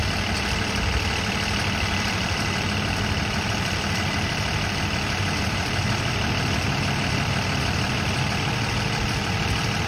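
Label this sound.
vehicle engine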